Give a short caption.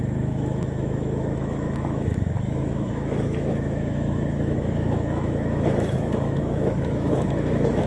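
Motorcycle engine running at low riding speed, its pitch dipping and picking up again several times as the throttle is eased and reopened, with scattered knocks and rattles from the bike over rough ground.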